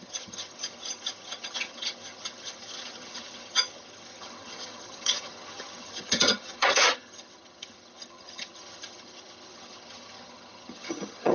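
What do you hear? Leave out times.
Steel open-end wrench clinking and scraping against the metal fittings of an old Borac blowtorch as they are unscrewed.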